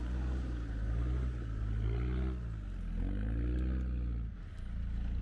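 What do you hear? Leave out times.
Off-road 4x4's engine pulling at low revs over rough ground, the revs rising and falling several times.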